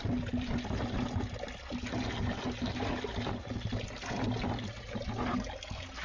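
Natural spring water running and splashing into a shallow rocky pool close to the microphone, with a thin stream falling into it.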